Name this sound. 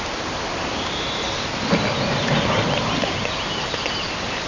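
birds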